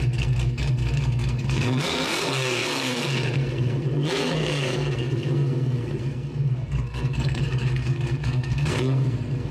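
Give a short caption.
A car engine running steadily with a low drone.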